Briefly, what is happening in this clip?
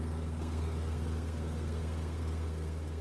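Piston engine and propeller of a Jodel Mascaret light aircraft at climb power just after takeoff, heard from inside the cockpit: a loud, steady drone.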